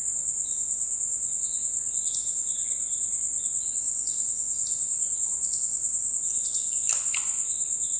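Steady, high-pitched trilling background noise that pulses quickly and never stops, with a single sharp click about six and a half seconds in.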